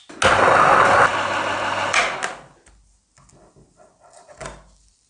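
Niche Zero conical-burr coffee grinder grinding beans at its coarse setting of 50: a steady motor hum with the crunch of the burrs for just under two seconds, stopping with a click. A soft knock follows near the middle.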